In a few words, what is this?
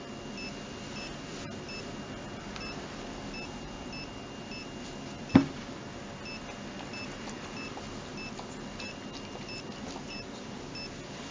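ECG monitor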